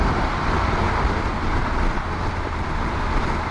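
Wind and road noise from a 2021 Harley-Davidson Pan America riding at highway speed, with a steady low drone underneath.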